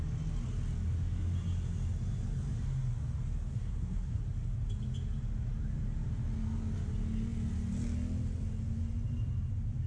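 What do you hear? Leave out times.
Steady road traffic: a continuous low rumble of cars passing on a busy highway close by.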